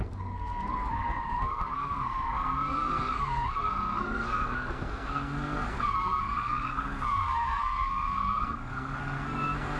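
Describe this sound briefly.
Car drifting: the tyres squeal almost without a break in a high, wavering screech, over the engine revving up and down, heard from inside the cabin.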